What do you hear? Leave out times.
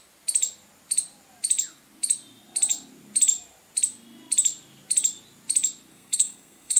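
Northern palm squirrel (five-striped palm squirrel) calling.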